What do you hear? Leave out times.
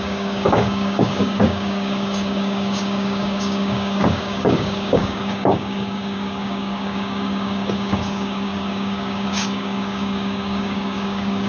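Scattered knocks, clanks and clinks of hand tools working the wooden handle on an old crosscut saw, over a steady electrical hum.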